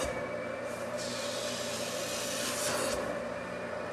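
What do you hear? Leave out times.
Upholstery extraction machine's vacuum motor running steadily with a faint whine, while its hand tool is drawn across upholstery fabric in repeated strokes.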